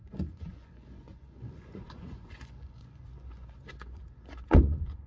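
A person climbing out of a Honda Civic, with knocks and rustling as he gets out, then the car door shut with a loud thump about four seconds in.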